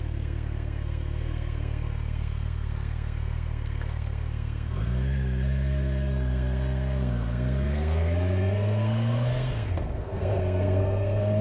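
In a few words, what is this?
motorcycle engine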